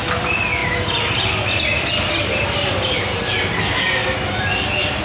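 Birds chirping: a quick run of short, wavering chirps over the first few seconds, over steady background noise.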